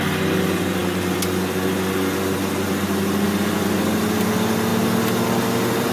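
Car engine heard from inside the cabin, pulling steadily as the car accelerates up a freeway on-ramp, its note rising slowly.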